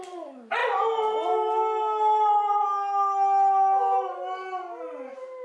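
Siberian husky "talking": a short call falling away, then one long, wavering, word-like howl lasting about four and a half seconds, trailing off into a shorter call near the end. The caption renders it as "I don't want a puppy".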